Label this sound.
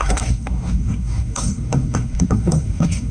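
clicks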